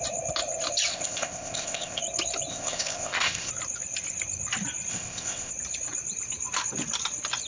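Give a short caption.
Steady night chorus of crickets, a high trill with a fainter lower one, over scattered sharp clicks and cracks from people eating crab by hand.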